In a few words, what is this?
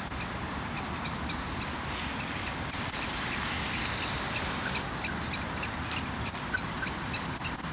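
bird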